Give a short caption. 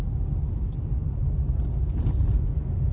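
Steady low rumble of a car driving on a wet road, heard from inside the cabin.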